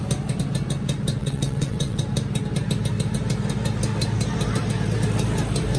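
Suzuki RGV 120 (Xipo) two-stroke single-cylinder engine idling steadily. It is heard close to its aftermarket silencer, with an even, rapid exhaust pulse.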